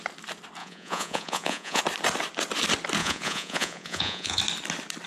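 Plastic packaging crinkling and rustling as it is handled, a dense run of irregular small crackles and clicks.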